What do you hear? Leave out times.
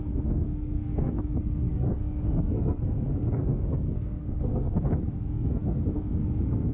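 Strong wind buffeting the microphone with a gusty, fluttering rumble, over the steady hum of the ro-ro ferry MV Earl Thorfinn's engines as the ship comes in slowly alongside the pier.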